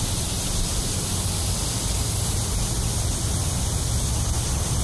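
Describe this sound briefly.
Steady chorus of cicadas, a dense high-pitched shrill that holds unchanged throughout, over a low steady rumble.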